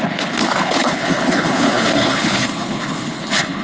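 Skateboard on concrete: a few sharp clacks within the first second or so, then the rough noise of wheels rolling.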